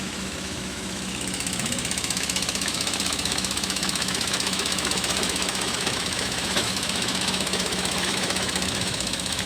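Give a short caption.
Kobelco hydraulic excavator's diesel engine running as the machine digs and lifts mud with its bucket: a steady drone with a low hum.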